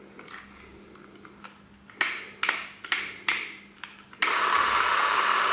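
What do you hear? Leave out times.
Handling clicks and knocks from a Porst ZR 422 Super 8 film camera, made by Chinon, as its controls are worked, with a quick run of about six sharp clicks.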